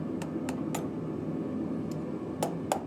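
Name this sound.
hammer on anvil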